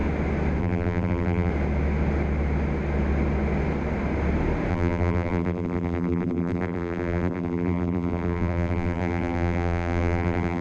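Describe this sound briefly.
Cabin noise of a Mercedes-Benz Conecto G articulated city bus under way: a steady low engine hum under a rumble of road and body noise. The low hum shifts in pitch and level several times.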